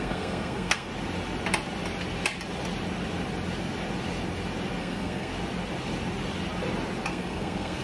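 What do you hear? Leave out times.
A steady machine hum runs throughout. About four sharp clicks, three in quick succession and one later, come from metal rods knocking against a large metal pan while hot sugar syrup is pulled and twisted.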